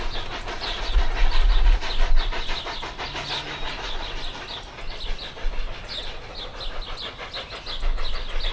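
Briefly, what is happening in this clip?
Narrow-gauge Rio Grande 2-8-2 Mikado steam locomotives working: a locomotive hauling a freight train chuffs under a low rumble.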